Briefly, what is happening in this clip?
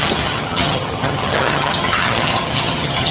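Fabric being washed by hand in a plastic basin of soapy water: irregular sloshing and dripping as it is rubbed and squeezed.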